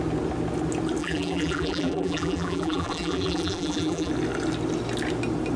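Hot coffee poured from a glass coffee-maker carafe into a ceramic mug: a steady pouring trickle as the mug fills.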